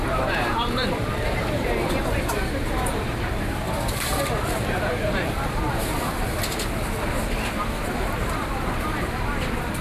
中山區集英里, Taipei City - Traditional Market
walking in the Traditional Market
Sony PCM D50+ Soundman OKM II
Zhongshan District, Taipei City, Taiwan, 27 April 2014